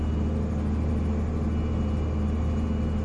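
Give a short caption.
Farm tractor's diesel engine running steadily under load, heard from inside the cab.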